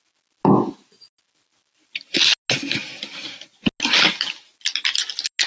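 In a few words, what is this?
packaging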